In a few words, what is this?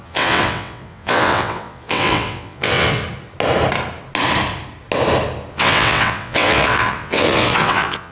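hammer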